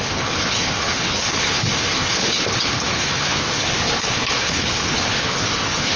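A few light clicks and taps over a steady hiss, with two sharper clicks a little after four seconds in.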